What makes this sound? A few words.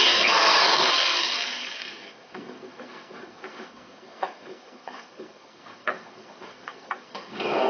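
drill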